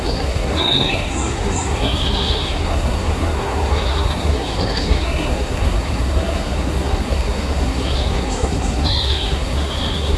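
Birds calling faintly: scattered short chirps and thin whistles throughout, over a low steady rumble.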